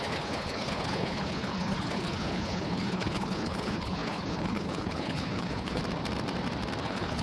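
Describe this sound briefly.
Falcon 9 first stage's nine Merlin engines firing during ascent: a steady, even rush of rocket noise that holds without a break.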